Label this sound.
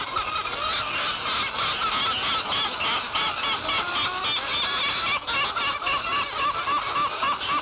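chicken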